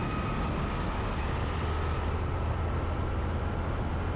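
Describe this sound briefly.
Steady road noise from heavy trucks: a constant low rumble of diesel engines and tyres on the road, with a faint steady whine above it.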